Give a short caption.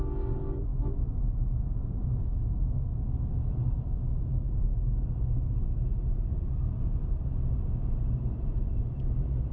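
Steady low rumble of a moving vehicle.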